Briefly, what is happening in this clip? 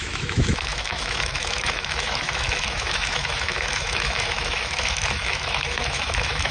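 Catrike recumbent trike rolling along a gravel trail: a steady crunch of tyres on loose stone, sprinkled with small irregular ticks and crackles.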